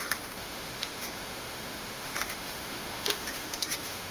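A few faint, light clicks and taps as a small miniature wooden table is handled and turned over in the hands.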